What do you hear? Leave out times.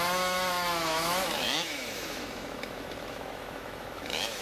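Two-stroke chainsaw cutting in the tree, revved in short runs with its pitch dipping under load and climbing back again and again.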